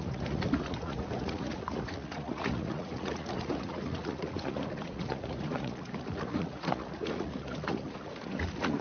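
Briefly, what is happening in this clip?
Boat under way on a lake: a steady rush of water with frequent small splashes against the hull, and wind buffeting the microphone.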